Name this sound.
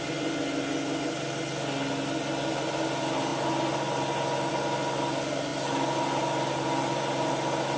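milling spindle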